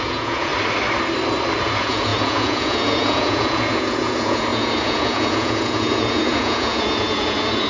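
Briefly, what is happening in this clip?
Cordless drill spinning a hole saw through the top of a plastic 55-gallon drum, running steadily with a high whine.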